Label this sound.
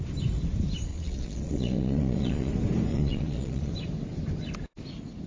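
bird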